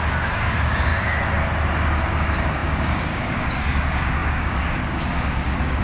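Steady outdoor background noise with a strong low rumble, and a few faint short high chirps scattered through it.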